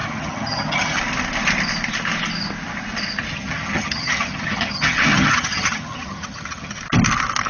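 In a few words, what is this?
cricket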